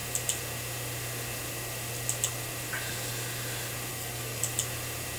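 Computer clicks, each a quick press-and-release pair, three times about two seconds apart, over a steady low electrical hum.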